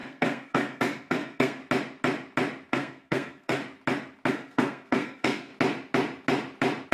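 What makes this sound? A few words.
knockdown hammer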